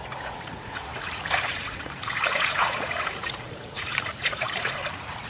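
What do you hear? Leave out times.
Shallow muddy water splashing and sloshing in irregular bursts as a person wades and gropes by hand through a mud-bottomed ditch.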